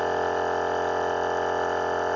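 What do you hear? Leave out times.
Portable 12V twin-cylinder electric air compressor running steadily under load as it inflates a car tyre, its pitch and level holding even.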